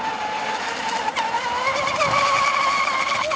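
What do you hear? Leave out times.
Motor of a radio-controlled catamaran speedboat whining at high revs as the boat runs flat out.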